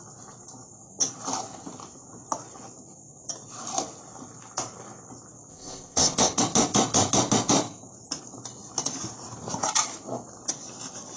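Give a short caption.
A cooking utensil knocking and scraping against a pan as spiced chicken is stirred and dry-fried for kosha.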